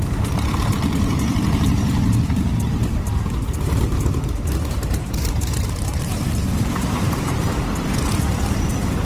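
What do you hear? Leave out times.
Motor trike engines running as a procession of trikes rolls slowly past one after another, a steady overlapping low engine sound.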